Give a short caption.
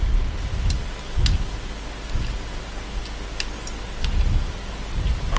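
Small screwdriver tightening the spring-loaded heatsink screws over a ThinkPad T61's CPU: a handful of separate sharp clicks as the tip works the screw heads.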